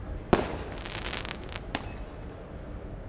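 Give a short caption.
Fireworks going off.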